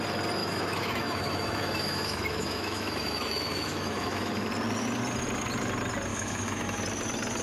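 Tracked armoured vehicle running, its engine and tracks making a steady, dense mechanical din. A thin high whine sits above it and climbs a little about four and a half seconds in.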